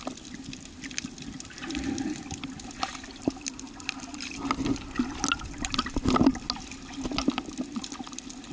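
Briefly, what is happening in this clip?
Muffled underwater water noise, a low steady wash, broken by scattered sharp clicks and knocks.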